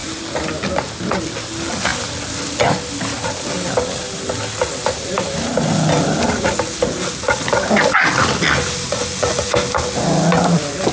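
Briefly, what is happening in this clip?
Food sizzling as it fries in a frying pan on a portable gas burner, with a steady hiss and frequent scrapes and clinks of a metal spoon and spatula against the pan and a plate.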